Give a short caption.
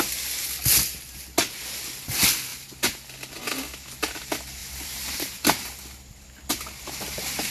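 Oil palm harvesting chisel (dodos) on a long pole striking and cutting into palm frond bases.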